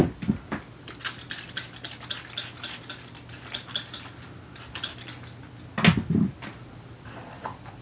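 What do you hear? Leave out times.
Hand-pump plastic spray bottle misting water onto hair.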